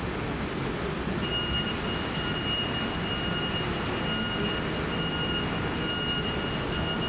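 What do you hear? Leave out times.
Mercedes-Benz Citaro O530K city bus's diesel engine running as the bus drives off slowly across a hall.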